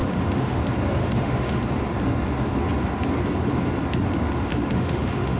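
Colored pencil shading on paper: faint scratching strokes with scattered light ticks over a steady low room hum.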